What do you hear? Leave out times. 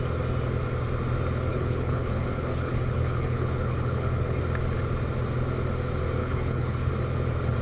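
Light aircraft's engine and propeller running steadily, heard inside the cockpit: a constant low hum with several steady tones above it.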